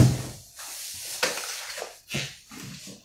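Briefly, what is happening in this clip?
Items being pushed and packed into a cardboard box: irregular rustling, scraping and knocks against the cardboard.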